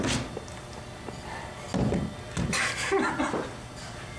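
A few sharp knocks and clatters of tools being handled on a hollow plastic kayak hull: two right at the start, one about two seconds in, and a short cluster around three seconds in, with quiet in between.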